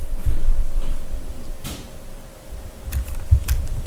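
A few scattered clicks of computer keyboard keys in a quiet room, one about two seconds in and a small cluster a little past three seconds, over a faint steady hum.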